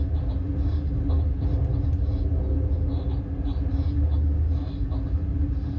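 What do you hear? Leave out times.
Class 186 Bombardier TRAXX electric locomotive heard from its cab while running: a steady low rumble of wheels on rail with a constant hum over it and a few faint clicks.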